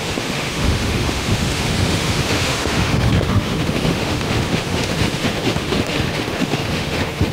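Footsteps crunching in snow while walking, with wind rumbling on the microphone.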